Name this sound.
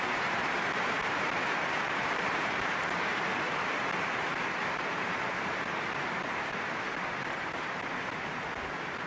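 crowd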